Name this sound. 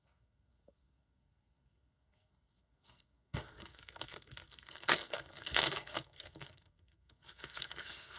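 plastic sheet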